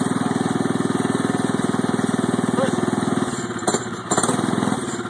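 Polaris 120 youth snowmobile's small single-cylinder two-stroke engine idling steadily. It dips briefly just after the start and drops a little in level about three seconds in, with a few light knocks.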